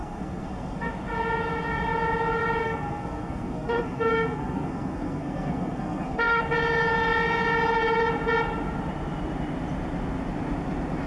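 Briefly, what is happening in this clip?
A passing train at speed.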